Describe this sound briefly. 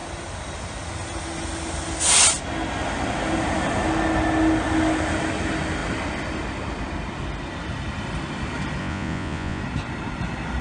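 A Class 66 diesel-electric freight locomotive, with its two-stroke V12 EMD engine, passes close by.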